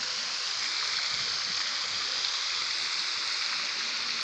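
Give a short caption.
Tiered park fountain's many water jets spraying and splashing into the basin: a steady rush of falling water.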